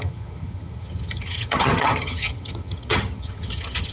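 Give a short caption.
Plastic film and packing material crinkling and tearing as they are peeled off a microwave's door and pulled out from inside it, with a few short knocks.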